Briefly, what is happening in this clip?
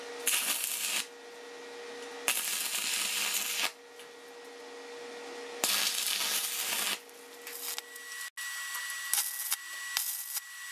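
Stick (electrode) welding arc crackling and hissing in short bursts that start and stop repeatedly, as screws are tacked together onto thin sheet steel, with a steady hum underneath.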